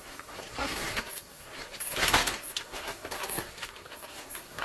In a plastic greenhouse, Taavi Tulev
30 September 2009, 22:38